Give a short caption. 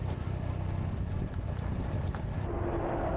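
Small motorcycle engine running steadily as it carries two riders along a dirt track.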